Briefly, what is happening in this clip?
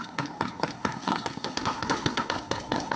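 Paintball marker firing.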